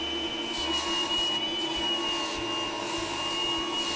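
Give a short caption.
Old food processor's motor spinning a homemade abrasive sanding disc with a steady whine.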